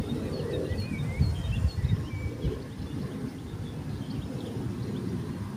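Small birds chirping, short high notes repeated about twice a second and then scattered, over a low uneven rumble of wind on the microphone.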